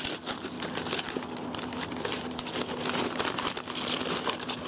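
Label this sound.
packing paper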